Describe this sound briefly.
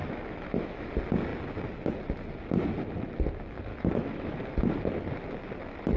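Aerial fireworks shells bursting overhead.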